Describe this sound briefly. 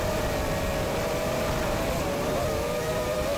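Small quadcopter's electric motors and propellers whining steadily in flight, heard from the drone's own camera along with wind rush.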